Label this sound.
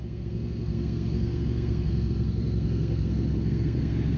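motorcycle engine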